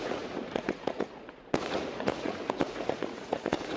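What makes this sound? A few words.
firework cake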